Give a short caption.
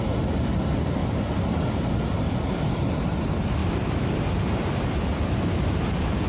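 Muddy flash-flood water rushing and cascading over rock in a narrow channel: a loud, steady rushing noise that does not let up.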